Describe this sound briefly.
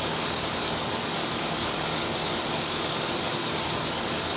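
Ship's in-line multi-cylinder diesel engine running steadily: a loud, even engine-room drone with a steady hum under a dense hiss.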